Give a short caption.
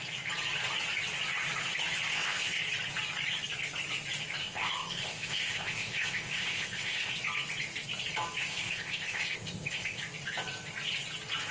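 A tap runs steadily into a stainless-steel sink.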